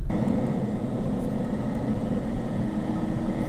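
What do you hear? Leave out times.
Car driving, heard from inside the cabin: a steady low road and engine rumble.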